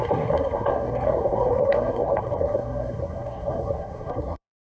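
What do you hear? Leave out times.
Underwater swimming-pool ambience picked up by a submerged camera: a steady hum with crackling and occasional sharp clicks.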